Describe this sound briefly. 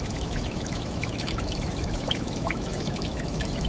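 A small, gentle waterfall of seep water splashing and trickling steadily into a deep plunge pool, with a few brief low bumps.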